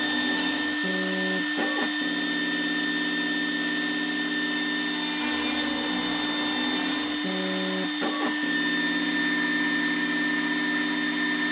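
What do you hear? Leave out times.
ShopBot Desktop CNC router spindle running steadily at about 20,000 rpm with a steady whine, a 1/16-inch tapered HSS end mill cutting the blades of a small metal cooling fan.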